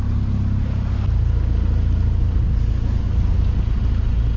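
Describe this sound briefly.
Wind buffeting the microphone over the rush of water along the hull of a sailing yacht under way in choppy seas.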